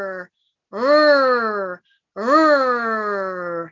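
A woman's voice making drawn-out "rrrr" sounds in imitation of a race car engine revving, each rising and then sliding down in pitch. One ends about half a second in, then two more follow with short gaps.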